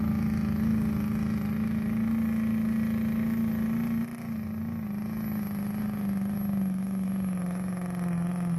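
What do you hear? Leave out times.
Duramax turbo-diesel V8 in a Chevrolet Silverado pickup running under full load while pulling a sled.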